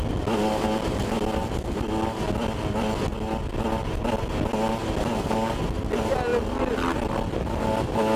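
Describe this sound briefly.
KTM 125 two-stroke motard engine revving hard while the bike is held up on its back wheel in wheelies. Its pitch climbs and drops again and again as the throttle is worked.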